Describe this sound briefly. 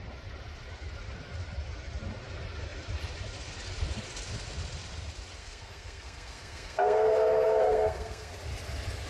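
Steam locomotive 3801 approaching at speed: a low rumble.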